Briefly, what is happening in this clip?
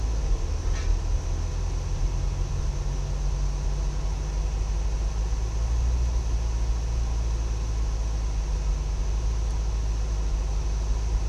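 Car engine idling in neutral while the car rolls slowly, heard from inside the cabin as a steady deep sound.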